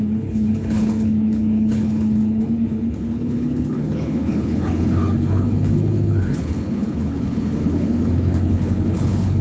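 Bus engine drone heard from inside the passenger cabin while the bus drives along, a steady low hum whose pitch shifts about halfway through.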